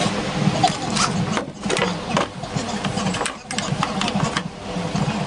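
Cordless drill motor running in short bursts, starting and stopping several times.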